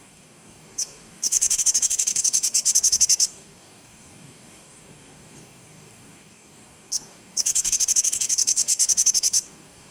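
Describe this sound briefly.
Male olive-backed sunbird (sogon) singing.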